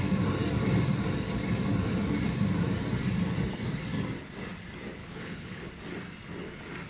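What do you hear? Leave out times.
Probe in its plastic calibration vessel being swirled by hand to stir the fluoride calibration solution while the electrode reading stabilises.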